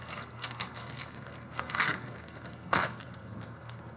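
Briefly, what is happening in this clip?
Trading-card pack wrapper being torn and crinkled.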